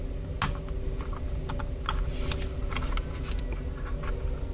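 Fingernails scratching and picking at the plastic underside of a wireless computer mouse, peeling off its adhesive glide pads: a run of small scratches and clicks, with one sharper click about half a second in.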